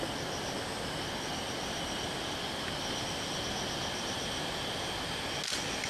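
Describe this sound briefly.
Steady, finely pulsing high-pitched chorus of insects.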